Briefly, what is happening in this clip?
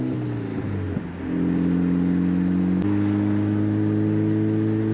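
Turbocharged four-cylinder engine of a Mitsubishi Lancer Evolution X with a full titanium exhaust, heard from inside the cabin while driving. The engine note climbs slowly under throttle.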